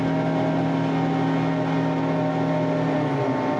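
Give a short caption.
Diesel engine of a Liebherr LTM 1100-5.2 all-terrain crane running at raised revs while working.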